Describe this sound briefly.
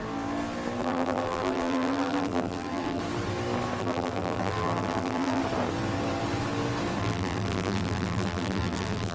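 Sports car engine at hard throttle heard from inside the cabin on a racetrack, its pitch climbing through gear after gear in quick upshifts.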